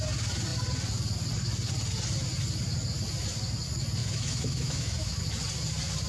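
Steady insect buzzing over a continuous low hum, with one brief knock near the end.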